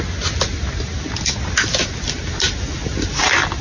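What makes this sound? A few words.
plastic sheet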